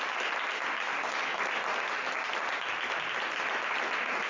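Audience applauding steadily, a dense, even sound of many hands clapping.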